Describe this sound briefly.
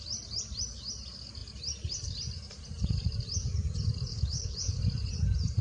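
High-pitched chirping trills from wildlife, each run a quick string of short downward-sweeping notes, repeating throughout.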